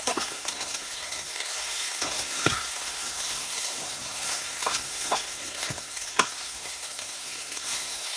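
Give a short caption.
Food sizzling in a metal frying pan over a fire that is too hot, with a fork stirring it and clicking and scraping against the pan again and again.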